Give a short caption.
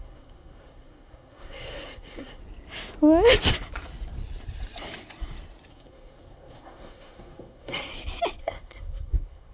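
Paper strips rustling and crinkling in a stainless steel bowl as an African grey parrot digs through them with its beak, foraging for hidden food.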